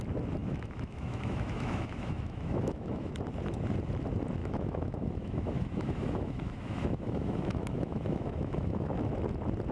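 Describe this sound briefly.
Wind buffeting the microphone over the steady rush of ocean surf breaking on a sandy beach.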